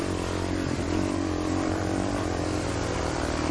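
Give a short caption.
Yamaha Warrior 350 ATV's single-cylinder four-stroke engine revving up and down again and again as the quad is ridden hard through turns.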